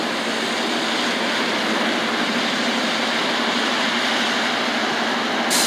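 Steady hiss of street traffic, with car tyres on wet pavement, and a short sharper high hiss near the end.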